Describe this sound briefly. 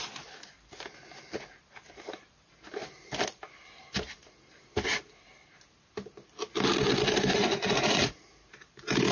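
A cardboard mailing box being opened.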